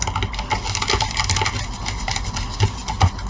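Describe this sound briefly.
A small screwdriver turning the heatsink screws on an Asus TUF F17 laptop's motherboard: short stretches of fine metallic ticking and scraping as the bit works in the screw heads, with a few sharper clicks.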